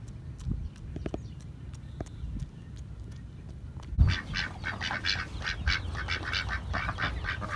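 A few faint clicks over quiet outdoor background, then from about halfway through a rapid, irregular run of short bird calls, several a second.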